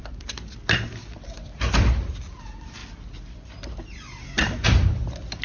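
Hand-lever snap press with a 3 mm die cutter punching holes through webbing: two strokes, each a sharp click with a dull thunk, about half a second in and again near the end.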